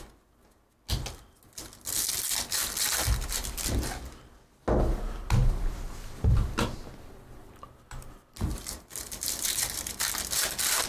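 Cards being flipped and slid against each other, with a foil pack wrapper crinkling and tearing in two stretches of crackly rustling. Several soft thumps come around the middle.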